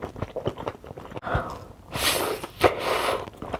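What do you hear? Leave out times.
Close-miked chewing and crunching of big mouthfuls of kimchi and rice.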